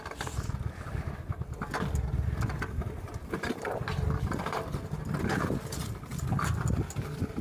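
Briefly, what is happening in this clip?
Phone microphone rubbing and knocking against clothing: a low rumble broken by irregular knocks and rustles.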